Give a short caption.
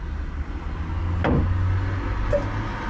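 Kitchen knocks and clicks over a steady low hum.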